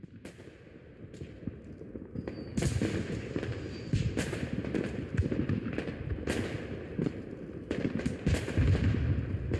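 Aerial fireworks bursting in a rapid, irregular series of sharp bangs with low rumbling echoes. The bangs are faint at first and come louder and thicker from about three seconds in.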